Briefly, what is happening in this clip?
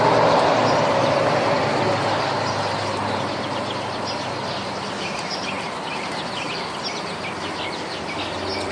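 Two vehicles passing on a road, each swelling and fading.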